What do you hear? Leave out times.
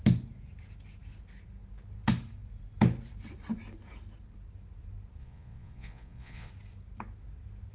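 Cleaver chopping raw chicken drumsticks on a wooden chopping board: six sharp chops.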